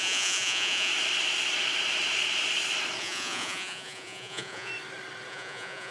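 Hot air rework station blowing at 70% airflow and 440 °C to desolder a phone charging connector: a loud, steady hiss that falls away, dropping in pitch, about three and a half seconds in. A softer steady hiss with a faint hum follows, with a single click about four and a half seconds in.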